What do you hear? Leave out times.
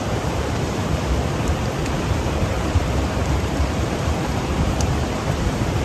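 Steady rushing of water, an even hiss that runs without a break.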